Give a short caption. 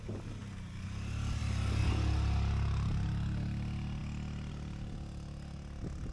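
A motor vehicle drives past.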